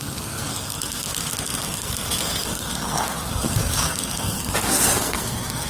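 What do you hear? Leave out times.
Boerewors sausage sizzling on a braai grid over hot coals, with the coals crackling and a few sharper pops among the steady hiss.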